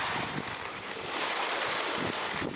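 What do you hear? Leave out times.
Skis running over groomed snow with wind rushing on the microphone during a downhill run, a steady hiss.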